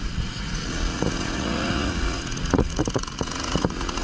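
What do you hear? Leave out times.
Onboard sound of a Honda motocross bike's engine under hard riding, revving up and dropping back over and over as the rider accelerates and shifts. Knocks and rattles come through from the bike over the bumps.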